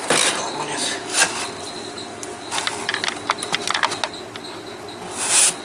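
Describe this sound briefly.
Mercedes W123 heater box with its flaps being worked open and shut by hand: scattered clicks and knocks.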